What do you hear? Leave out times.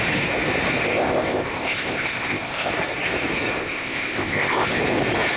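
Continuous rumble and clatter of trains on the move, heard from an open coach window as a long freight train of covered wagons passes on the next track, with clicks from the rail joints. A steady high wheel squeal runs through it.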